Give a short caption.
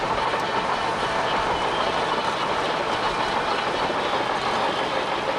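Bulldozer at work: its diesel engine running under a dense, steady rattle and clank of steel crawler tracks.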